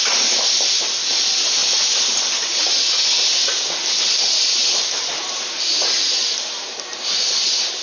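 Compressed air hissing in stretches of half a second to a second from a stopped electric train, with scattered clicks and knocks.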